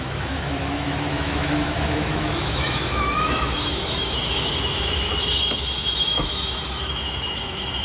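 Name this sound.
traffic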